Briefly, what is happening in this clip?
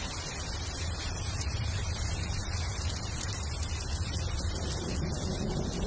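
Steady rain falling on forest foliage: an even hiss with a low rumble underneath.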